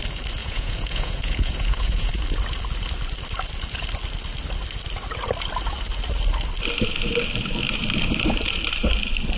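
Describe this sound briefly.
Underwater ambience heard through the water: a steady muffled rush with a low rumble and fine crackling.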